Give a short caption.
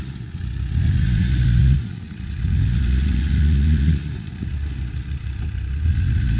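A Land Rover four-by-four's engine worked hard off-road, revving up and easing off over and over, its pitch climbing and dropping repeatedly with a few brief falls in loudness.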